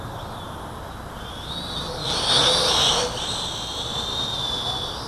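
Mini quadcopter's motors and propellers whining high, the pitch wandering up and down with the throttle. It swells loudest about two and a half seconds in as the quad passes close, then fades.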